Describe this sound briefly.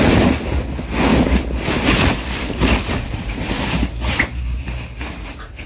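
A bag being handled and opened by hand: irregular rustling and scraping with sharp clicks and knocks.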